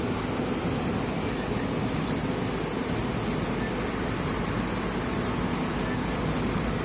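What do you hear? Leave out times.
GA841-series automatic cloth folding machine running, its swinging folding arm laying fabric: a steady hiss and hum with a few faint clicks, over the constant din of the mill.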